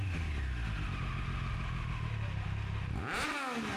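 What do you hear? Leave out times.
Triumph Street Triple 765 R's inline three-cylinder engine idling through an Akrapovic carbon-titanium slip-on exhaust with its dB killer fitted.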